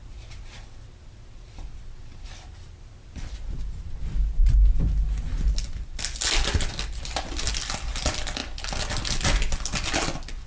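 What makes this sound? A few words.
wax paper wrapper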